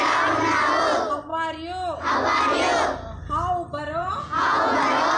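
A group of schoolchildren shouting phrases back in unison, three times, with a single woman's voice leading each phrase in between: a call-and-response language drill. The children's chorus is the loudest part.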